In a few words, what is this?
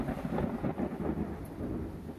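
thunder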